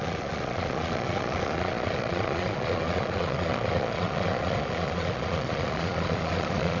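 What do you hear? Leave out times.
Boeing B-29 Superfortress's Wright R-3350 eighteen-cylinder radial engines running at idle with the propellers turning, a steady heavy drone.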